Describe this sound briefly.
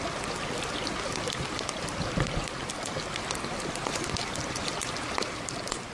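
Wood campfire crackling, with many sharp irregular pops from the burning logs.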